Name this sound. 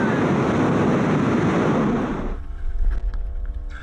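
wind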